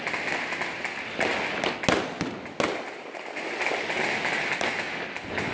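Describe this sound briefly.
Diwali firecrackers and aerial fireworks going off across a city.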